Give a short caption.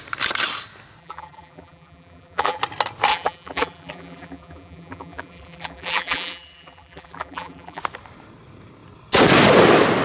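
Sharp metallic clacks of an HM Defense AR-15 being handled in three short bursts as a magazine is seated.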